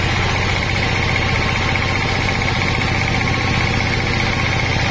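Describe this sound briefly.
Large band sawmill running steadily while sawing Wadang timber, its blade and drive making a continuous machine drone.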